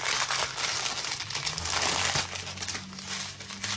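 Clear plastic bags of diamond painting drills crinkling as they are handled. The crinkling is busiest in the first couple of seconds and thins out after that, with a faint steady low hum underneath.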